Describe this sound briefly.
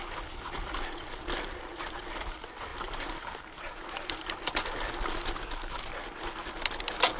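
Mountain bike riding over dry dirt and loose stones: wind rumbling on the camera microphone, tyres rolling and crunching, and frequent clicks and rattles from the bike as it goes over bumps, with a steady hum underneath.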